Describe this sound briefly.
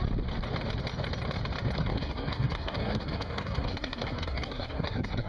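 Roller coaster train running along its track: a steady, loud rattling rumble.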